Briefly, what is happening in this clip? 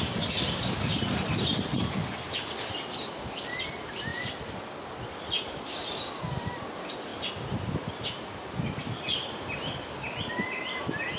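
Small birds chirping in a dense, continuous chorus of quick, high chirps.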